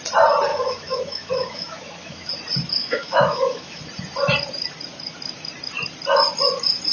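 Crickets chirping in a steady, fast-pulsing trill, with four short, louder cries rising over it at irregular intervals.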